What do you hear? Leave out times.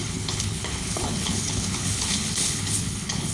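Chopped wild bird meat sizzling in a steel wok as it is stir-fried, with a steady hiss and scattered scrapes and knocks of the stirring against the pan.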